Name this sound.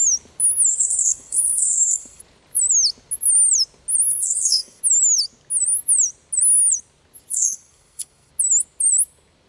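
squirrel call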